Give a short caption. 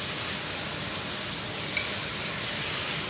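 Sliced beef sizzling steadily in a hot stainless-steel wok over a high flame, with a metal spatula stirring it through the pan.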